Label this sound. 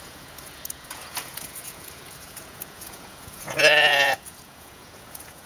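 sheep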